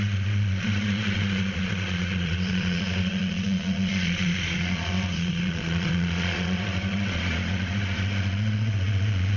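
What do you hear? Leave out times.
Race car engine running hard at track speed, heard from a camera mounted on the car, over a steady rush of wind and tyre noise. The engine note holds mostly steady, dipping and climbing back a few times as the car lifts off or changes gear.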